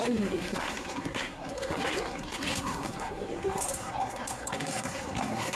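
Children's voices talking quietly in the background, with a few sharp clicks scattered through.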